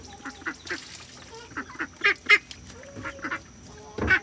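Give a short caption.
A flock of white domestic ducks quacking, in quick runs of short calls again and again.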